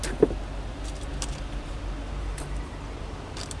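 Steady low rumble of a boat's engine, with scattered light clicks and rustles as wet fish are handled in a plastic-lined cooler box.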